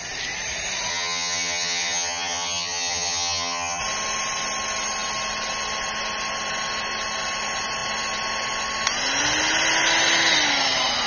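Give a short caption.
Handheld heat gun's fan motor running with a steady whine, blowing hot air across wet resin.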